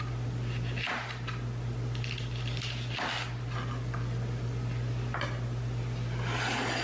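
Kitchen knife slicing a mini sweet pepper on a thin flexible plastic cutting board: a few separate taps of the blade on the board, a second or two apart. Near the end comes a short scrape as the board is picked up off the countertop. A steady low hum runs underneath.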